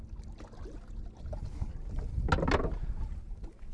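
Wind buffeting the microphone, a steady low rumble, with a brief voice about two and a half seconds in.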